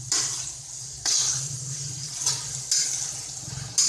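Metal spatula scraping and stirring in a metal kadai, mixing crushed tomatoes into fried onion: four short scrapes, the loudest near the end.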